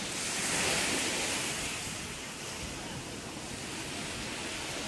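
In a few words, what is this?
ocean waves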